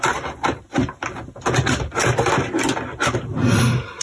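Craft supplies and scissors being handled and set down on a hard tabletop in a search for scissors: scattered taps and clicks, with two sharper knocks about a second apart near the middle.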